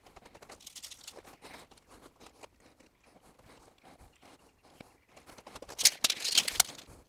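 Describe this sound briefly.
Footsteps and shuffling on loose gravel, a scatter of short crunches.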